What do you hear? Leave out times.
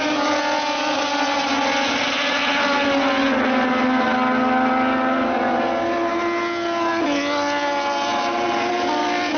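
Several Moto2 bikes' Triumph 765 cc three-cylinder engines at high revs as a group goes through a corner. The engine notes overlap and their pitch steps up and down with gear changes.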